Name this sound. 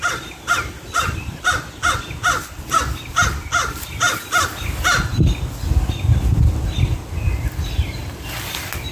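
crow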